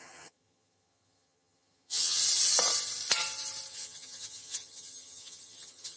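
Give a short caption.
Chopped coconut pieces sizzling as they fry in a pan, stirred with a metal spoon.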